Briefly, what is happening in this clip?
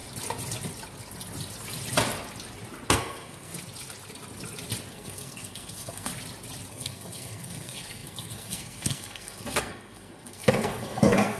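Dishes washed by hand at a stainless steel sink: a tap running steadily, with scattered clanks and clatters of metal pots and utensils.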